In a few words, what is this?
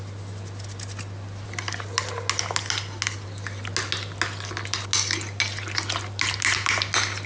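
spoon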